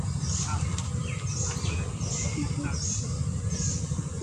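Birds calling outdoors: a short high call repeated about every three-quarters of a second, with softer chirps between, over a steady low rumble.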